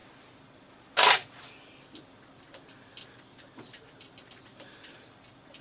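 One short metallic scrape about half a second in, from work on a lathe's independent four-jaw chuck as a jaw is nipped up with the chuck key, then a few faint light clicks.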